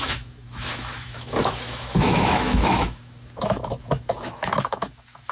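Handling noise: the white plastic sleeve around a new bass guitar rustling as it is gripped and moved, followed by a quick run of small clicks and knocks about three and a half seconds in.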